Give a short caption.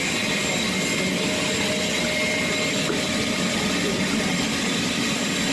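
Vacuum cleaner running steadily.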